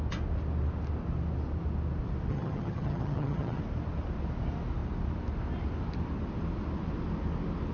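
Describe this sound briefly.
Steady low mechanical hum under outdoor background noise.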